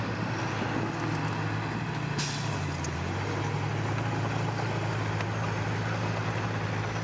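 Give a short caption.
Small dump trucks' diesel engines running steadily while their beds are raised to tip soil.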